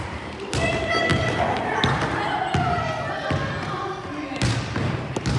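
Indistinct voices echoing in a gymnasium, with irregular low thuds on the wooden floor.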